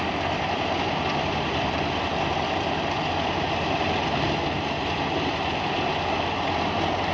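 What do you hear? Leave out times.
Tractor-driven wheat thresher working: the Massey Ferguson 265's diesel engine and the thresher's drum and blower run together as one steady, even machine noise while it blows out chaff.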